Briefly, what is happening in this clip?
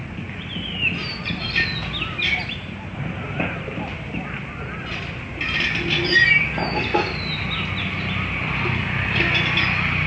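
Birds calling and chirping outdoors.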